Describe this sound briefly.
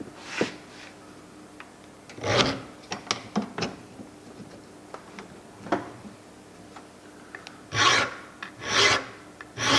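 Coarse hand file rasping across a cast iron casting held in a bench vise, taking off the hard casting scale.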